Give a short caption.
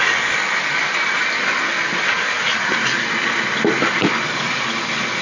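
Model railway trains running on the layout: a steady running noise of model wheels on the track and the locomotive motors.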